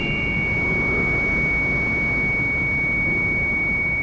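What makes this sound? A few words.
pure tone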